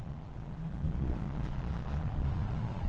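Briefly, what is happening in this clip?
Street traffic: a car and a motorcycle approaching along the road, their engine noise growing steadily louder.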